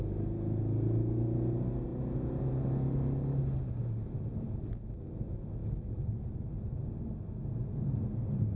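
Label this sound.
car engine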